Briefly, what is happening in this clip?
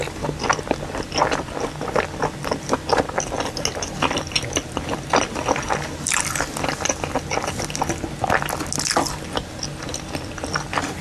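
Close-miked eating sounds: biting and chewing boneless fried chicken in a sticky chilli sauce, pizza crust and pickled radish cubes, with many short crisp crunches and wet chewing.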